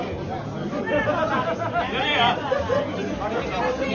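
Overlapping chatter of many voices in a large hall, several people talking at once with no one voice standing out.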